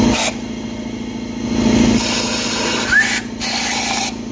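Three short bursts of hissing spray from a nozzle aimed into the cylinder head's ports to clean them, each starting and stopping abruptly, over a steady low hum.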